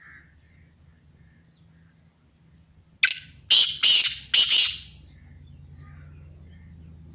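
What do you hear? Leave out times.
Black francolin calling.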